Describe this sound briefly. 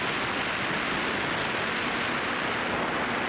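Loud, steady rush of airflow over a radio-controlled model plane's onboard camera in flight, mixed with the plane's motor and propeller noise.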